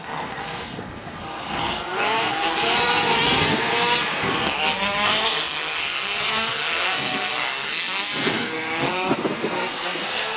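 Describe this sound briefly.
Several large-scale petrol RC cars racing, their small two-stroke engines revving up and down in many overlapping whining pitches that rise and fall as they speed past.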